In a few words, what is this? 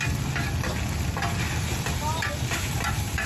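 wok stir-frying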